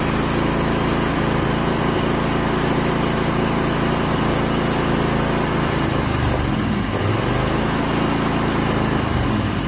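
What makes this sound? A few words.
lawn tractor engine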